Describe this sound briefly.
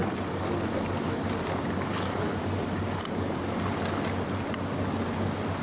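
Motorboat engine running with a steady low hum, under wind and the rush of water against the hull.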